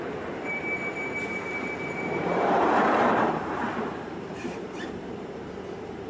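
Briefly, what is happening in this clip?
London Underground trains at a platform: steady rolling and hissing rail noise.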